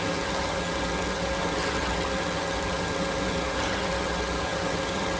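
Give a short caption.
Steady electrical mains hum in the sound system, a buzz of several constant tones over faint hiss, with a few faint clicks.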